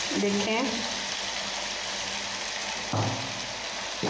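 Chicken masala sizzling as it fries in a wok while a wooden spoon stirs it, with two sharp knocks, about three seconds in and again near the end.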